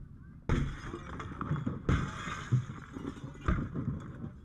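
Window glass being broken out with a firefighter's hand tool for ventilation: four sharp strikes, the first two followed by glass shattering and falling.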